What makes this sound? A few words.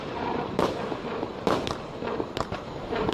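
fireworks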